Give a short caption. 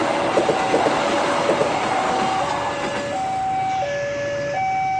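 Level-crossing warning bell sounding an alternating two-tone pattern.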